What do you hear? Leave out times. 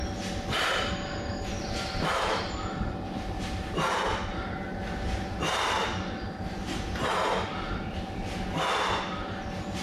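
A man breathing hard under effort through dumbbell push-press reps.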